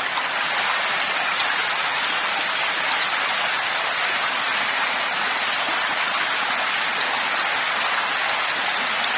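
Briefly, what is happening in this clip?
Steady rain falling, an even patter of many drops with no single sound standing out.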